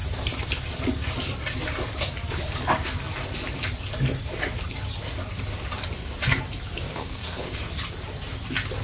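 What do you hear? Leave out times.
Young pigs eating from a concrete trough: irregular small smacking and chewing clicks over a steady low hum.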